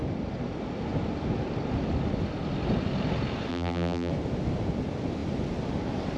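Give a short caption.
Steady rumble of a car driving along a paved street, road and tyre noise mixed with wind buffeting the microphone.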